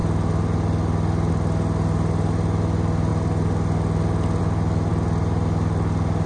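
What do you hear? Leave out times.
Masport Contractor petrol push mower engine running at speed.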